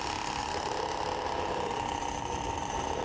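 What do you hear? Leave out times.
Small engine of a gas-powered stand-up scooter running at low speed.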